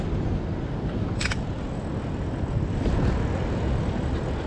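Wind rushing over the action-camera microphone while cycling: a steady low rumble, with a sharp click about one and a half seconds in.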